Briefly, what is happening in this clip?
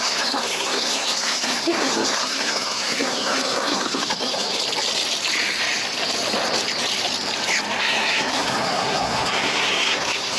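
Hot water poured from a bucket, splashing and running over a car's engine bay: the rinse that washes off the degreaser foam. The pouring and splashing goes on without a break.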